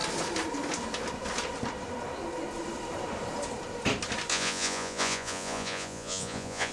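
Odakyu Romancecar limited express running through a subway tunnel, heard from inside the front car: steady running noise with a faint steady whine and irregular clicks of the wheels over rail joints, with a sharp knock about three and a half seconds in.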